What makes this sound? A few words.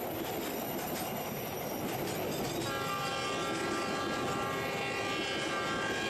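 train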